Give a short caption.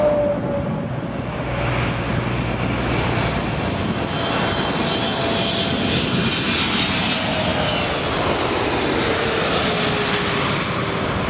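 Boeing 757-200 twin jet engines at takeoff power: a steady roar through the takeoff roll and climb-out.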